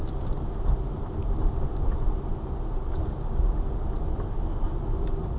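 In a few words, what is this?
car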